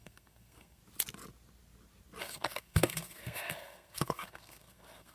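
Rustling and scraping of squishy toys being put down and picked up in a cardboard mailing box, with a few clicks and a loud knock about two and a half seconds in.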